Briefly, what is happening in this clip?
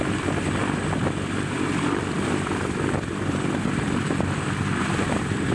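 CH-53K King Stallion heavy-lift helicopter hovering close by, its rotor and three turboshaft engines running loud and steady with a thin high whine.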